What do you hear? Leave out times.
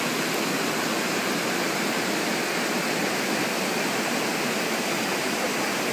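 Shallow river rushing over rocks and rapids.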